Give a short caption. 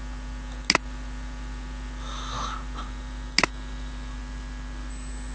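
Three sharp computer mouse clicks.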